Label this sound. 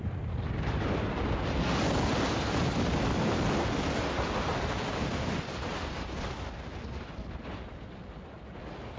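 wind noise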